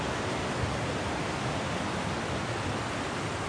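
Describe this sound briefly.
Mountain creek rushing over rocks: a steady wash of water that slowly fades.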